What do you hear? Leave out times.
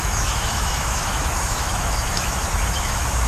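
Steady low wind rumble on the microphone over outdoor background noise, with a few faint high bird chirps.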